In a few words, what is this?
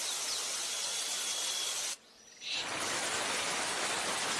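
waterfall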